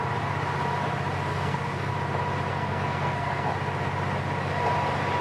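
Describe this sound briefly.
KiHa 40 diesel railcar running under power with a steady engine drone.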